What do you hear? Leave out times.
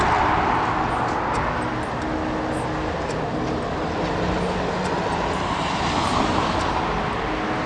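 Steady car and road-traffic noise, an even rumble of engines and tyres with no single event standing out.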